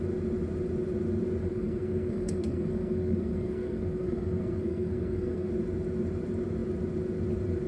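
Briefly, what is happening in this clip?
Spring rolls deep-frying in a pot of hot oil: a continuous bubbling sizzle with a few faint pops, over a constant mechanical hum.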